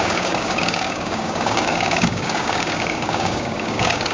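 Hollow chocolate spinning machine running, its mould frames turning on two axes: a steady mechanical whir with fine rapid rattling, and one sharper knock about two seconds in.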